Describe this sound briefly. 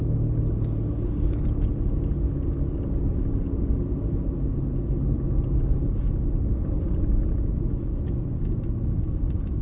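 A car's engine and tyre noise, heard from inside the cabin while driving: a steady low rumble whose engine note drifts gently up and down.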